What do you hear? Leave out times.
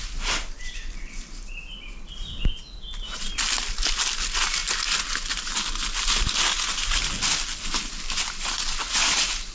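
Free-range chickens scratching and pecking through dry forest leaf litter, a dense crackling rustle.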